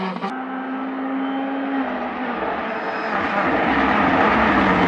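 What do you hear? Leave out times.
Rally car accelerating hard away up a mountain road, engine note climbing and dropping back through several quick upshifts before fading out.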